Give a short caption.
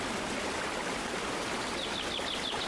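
Steady low hiss of background noise.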